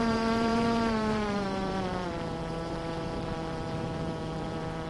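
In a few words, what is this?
model airplane motor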